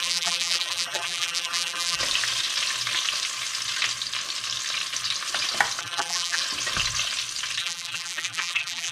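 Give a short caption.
Hot oil sizzling in a stainless steel pot of deep-fried chicken pieces, with a few light clicks as metal tongs lift the pieces out. The sizzle slowly dies down, the burner having just been turned off.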